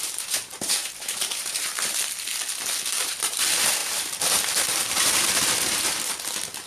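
Small plastic packets of diamond painting drills crinkling and rustling as they are gathered by hand and put into a larger clear plastic bag, with many small clicks of packets knocking together.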